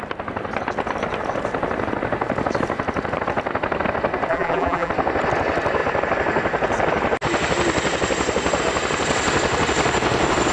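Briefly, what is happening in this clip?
Military helicopters flying low past, with a steady chop of rotor blades and engine noise.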